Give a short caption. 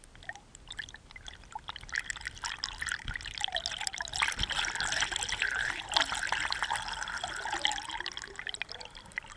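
Water gurgling and bubbling around an underwater camera as it is hauled up toward the surface.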